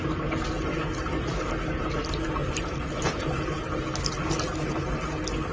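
Bathroom tap running a thin steady stream that splashes over a cat's head into the sink, with small drips and splashes. It starts a moment in, after a brief silence.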